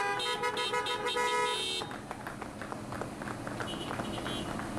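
Several car horns honking at once, held and then in quick short toots, stopping about one and a half seconds in; after that, quieter scattered short sharp sounds and a brief toot.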